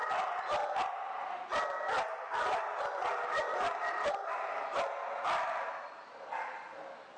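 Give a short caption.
Dogs barking almost without pause, several at once.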